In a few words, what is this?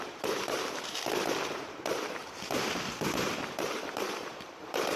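fireworks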